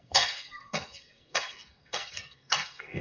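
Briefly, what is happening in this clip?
Irregular sharp metallic clinks and knocks from construction workers' hand tools.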